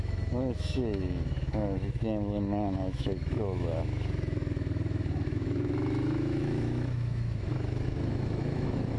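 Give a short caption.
Suzuki GS500E's air-cooled parallel-twin engine running under way, a steady low drone.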